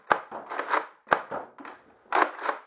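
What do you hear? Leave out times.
Nerf Rival Atlas XVI-1200 pump-action foam-ball blaster being pumped hard and fast and fired over and over.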